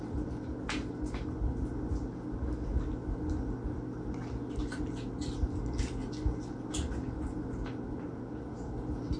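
A dog chewing a piece of raw carrot: faint, scattered crunching clicks over a steady low room hum.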